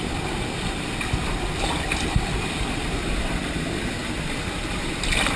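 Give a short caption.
Shallow stream water running and sloshing, with brief splashes as a hand works in the water to land a brown trout, and a few soft knocks.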